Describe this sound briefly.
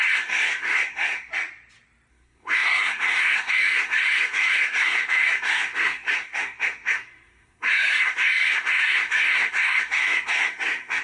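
Acrylic duck call, the Black River Duck Calls Tyrant, blown in about seven runs of rapid quacks.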